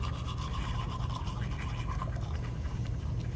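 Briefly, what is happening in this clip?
Three people brushing their teeth at once with manual toothbrushes and toothpaste.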